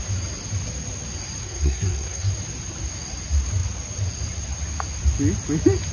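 Steady high-pitched drone of insects in the surrounding vegetation, with soft low thuds now and then.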